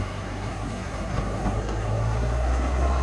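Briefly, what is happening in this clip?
Diesel engine of a JCB 3DX backhoe loader revving up and falling back again and again as it digs and lifts soil with its front bucket, over a tractor's diesel engine running.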